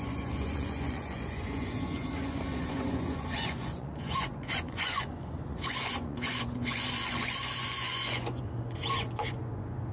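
Electric RC rock crawler climbing over rocks: its motor and geared drivetrain give a steady low whir at first, then a series of short, louder whirring bursts from about four seconds in as the throttle is blipped.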